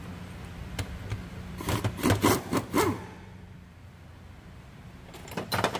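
Short rasping, scraping strokes of hand work on parts during a loader hydraulic-valve teardown: a click about a second in, a quick run of strokes a second later, and a few more near the end. A steady low hum runs behind, dropping away after the first run of strokes.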